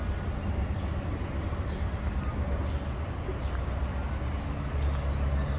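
Steady low rumble of open-air background noise, with faint scattered ticks.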